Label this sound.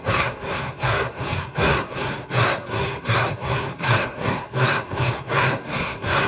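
hand saw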